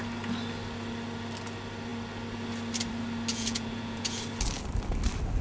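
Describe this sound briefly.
Lift cabin in motion.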